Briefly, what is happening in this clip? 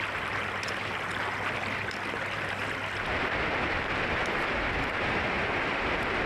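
Steady rushing water of a glacial river.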